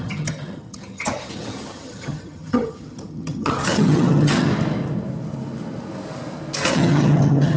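A run of sharp clicks and metal knocks on top of a lift car, followed by heavier rumbling clatters about four seconds in and again about seven seconds in.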